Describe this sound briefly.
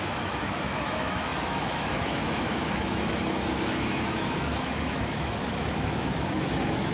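Go-kart engines running as several karts lap the track.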